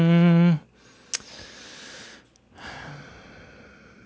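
A sustained electric-piano chord, its pitch wavering slightly in lo-fi style, stops abruptly under a second in. Then come two soft breaths or sighs close to the microphone.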